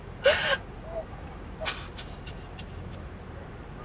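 A woman crying alone: a loud sob about half a second in, then gasping, catching breaths and a few sharp sniffles.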